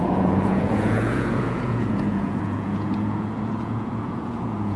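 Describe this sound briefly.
A motor vehicle engine running with a steady low hum.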